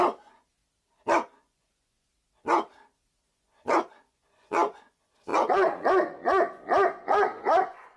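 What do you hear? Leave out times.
Large dog barking aggressively and loudly.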